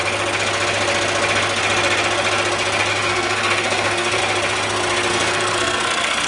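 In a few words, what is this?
scroll saw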